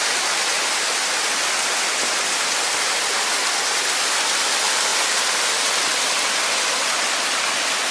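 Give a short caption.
Waterfall: a steady rush of falling water that holds even throughout.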